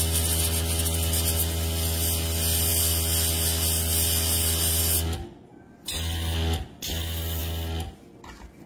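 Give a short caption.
Airbrush compressor motor humming with the hiss of air and paint spraying from the airbrush. It runs in bursts, starting and stopping.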